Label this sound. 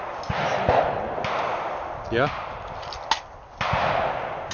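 rifle gunshot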